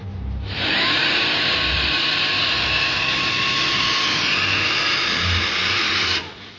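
Cordless drill running steadily for about six seconds, screwing a Peggy Peg screw-in peg into the ground; it starts about half a second in and stops abruptly.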